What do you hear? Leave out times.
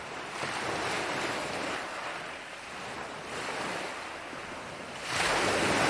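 Ocean waves breaking on a beach.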